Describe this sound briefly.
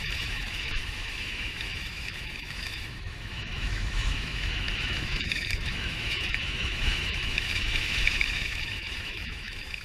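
Skis scraping and carving over packed snow in a steep downhill run.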